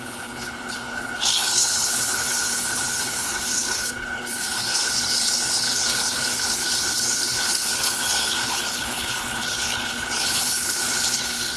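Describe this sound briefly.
Mini lathe's motor whining steadily while a radius cutter takes short scraping passes across a spinning wooden sphere.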